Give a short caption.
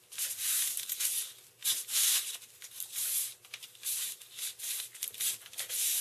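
Carbon rod being pressed by hand into a channel cut in a foam wing for a test fit: a string of irregular scraping, rustling strokes of hands and rod rubbing on the foam.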